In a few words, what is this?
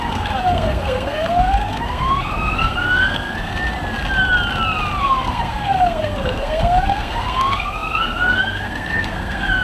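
siren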